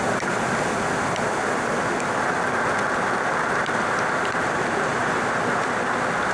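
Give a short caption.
Heavy rain falling steadily, an even hiss.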